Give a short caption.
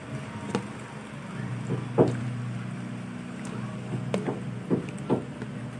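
A spatula stirring chicken in a pan, with a few scattered taps and scrapes against the pan.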